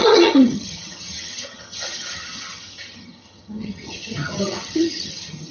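A person coughs once, sharply and loudly, about a third of half a second in. Faint, indistinct talking follows from about three and a half seconds in.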